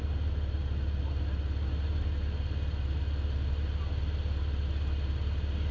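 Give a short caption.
Off-road vehicle engine idling steadily, a low even hum.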